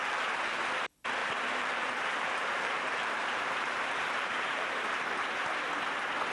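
An audience applauding steadily. The sound cuts out for an instant about a second in.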